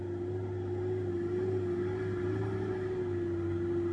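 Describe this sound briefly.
Toyota 4Runner's engine running steadily and growing gradually louder as the vehicle crawls closer over dirt-track humps, its note wavering slightly with the throttle.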